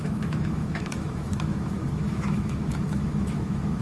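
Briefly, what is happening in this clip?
Hand screwdriver turning screws into the plastic housing of a Sunbeam 1600 compact hair dryer: irregular small clicks and ticks, over a steady low hum.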